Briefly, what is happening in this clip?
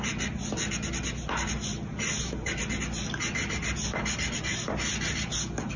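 Wax crayon rubbing on paper in short colouring strokes, with a few faint taps.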